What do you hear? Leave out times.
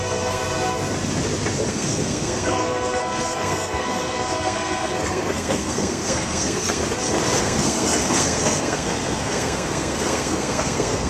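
CSX diesel freight locomotive's air horn sounding five chord blasts, two short and three longer.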